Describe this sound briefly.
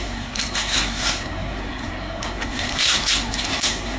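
Bundles of paper banknotes riffled and flicked by hand, giving irregular crisp snaps and flutters of paper, over a steady low hum.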